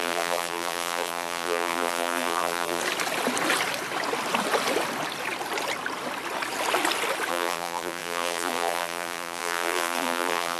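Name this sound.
lake waves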